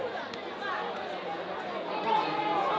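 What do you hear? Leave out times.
Chatter of many voices at once, overlapping and indistinct, with no single speaker clear.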